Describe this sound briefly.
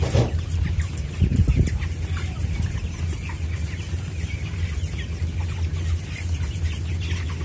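Flock of 23-day-old broiler chickens (MB Platinum Japfa) clucking over a steady low hum.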